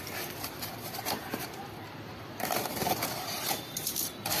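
A cardboard box being handled and pulled open, its flaps rustling, with a few short, sharp knocks and clicks spread through.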